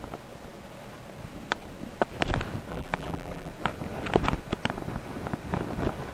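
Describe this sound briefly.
A cat's claws and paw tapping and scratching on a camera body right at the microphone.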